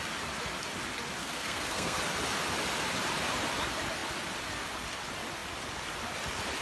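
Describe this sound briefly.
Small waves breaking and washing up a sandy beach's shallows.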